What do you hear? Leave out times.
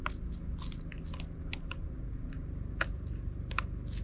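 Eurasian tree sparrows pecking seed from a plastic feeding tray close to the microphone: a run of irregular sharp clicks and crunches as beaks strike the tray and crack the seeds, sometimes in quick clusters, over a low steady rumble.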